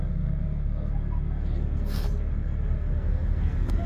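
A steady low hum, with faint voices in the background and a short hiss about two seconds in.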